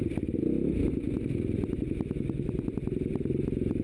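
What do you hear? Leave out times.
Enduro motorcycle engine running, its pitch rising and falling with the throttle as the bike is ridden over rough ground.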